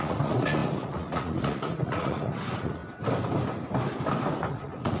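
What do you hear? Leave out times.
Donkey hooves knocking and thudding irregularly on a wooden cleated ramp as several donkeys walk down it, over a steady background rumble.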